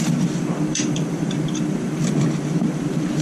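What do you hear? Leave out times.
Ghee being spread over a paratha cooking on a hot tawa with a steel spoon: faint sizzling and light scraping.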